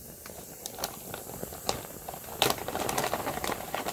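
Campfire crackling with scattered sharp pops. About two and a half seconds in, a marshmallow catches fire and adds a louder hiss and crackle.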